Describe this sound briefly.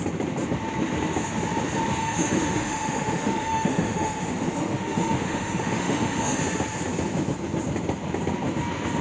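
ICE high-speed electric train passing close by on the track.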